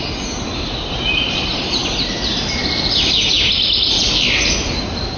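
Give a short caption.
Songbirds singing and calling in a spring pine forest: many short overlapping calls and songs.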